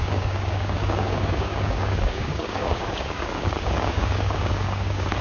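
Steady light rain falling, an even hiss with scattered drop ticks, over a steady low hum.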